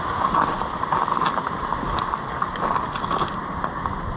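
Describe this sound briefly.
Wind buffeting the microphone over a steady rushing noise, with scattered short taps and crunches throughout.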